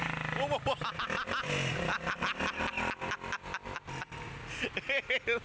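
A small underbone motorcycle engine running as the bike pulls away, fading after about two seconds. Short exclamations are heard over it, and there is irregular crackling in the middle.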